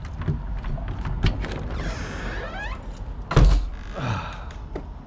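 A front door being opened by its lever handle: small clicks and rattles from the latch and lock, a few squeaks, and one loud thunk just before three and a half seconds in as the door comes open.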